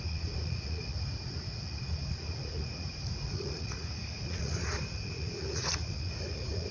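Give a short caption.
Steady high-pitched chirring like a night insect chorus, over a low rumble.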